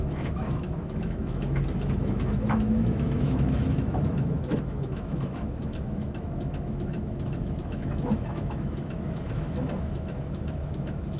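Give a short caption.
Engine and road noise inside a moving bus.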